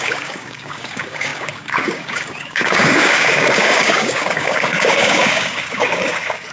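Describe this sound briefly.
Large fish thrashing and splashing at the water's surface as they feed, in irregular flurries of spray and slaps with a few short lulls.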